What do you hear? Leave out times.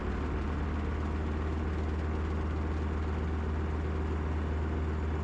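A sailboat's inboard diesel engine running in gear while the boat backs out of its slip.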